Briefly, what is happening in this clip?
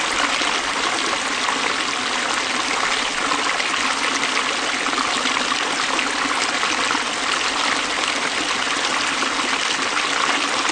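A paddle-wheel aerator's motor runs as its paddles splash through pond water.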